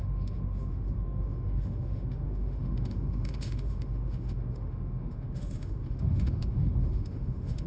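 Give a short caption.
Steady low road rumble of a moving car heard from inside the cabin. Scattered crinkles and crunches come from a snack-chip bag and chips being handled.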